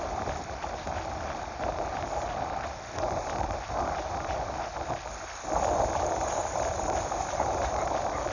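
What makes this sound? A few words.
wind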